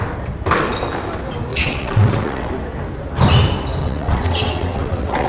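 Squash rally: a series of sharp knocks as the ball is struck by rackets and rebounds off the court walls, with footwork and short shoe squeaks on the wooden floor, echoing in a large hall.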